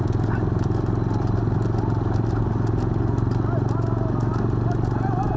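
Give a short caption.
Bullock cart racing on a paved road: a pair of bulls' hooves clip-clop on the asphalt under the steady drone of a pack of motorcycles riding alongside, with men shouting and calling throughout.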